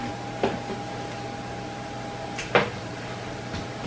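Light knocks of a wooden picture frame being handled and set against a wall while it is hung, the clearest about three-quarters of the way in, over a faint steady hum.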